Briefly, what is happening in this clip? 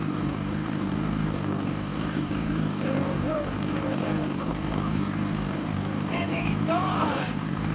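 Boat motor running steadily with a low, even drone.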